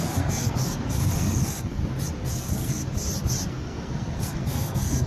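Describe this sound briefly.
Aerosol spray paint can hissing in short, irregular bursts as paint is sprayed onto a wall, over a low rumble.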